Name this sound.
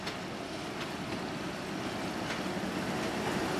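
freight train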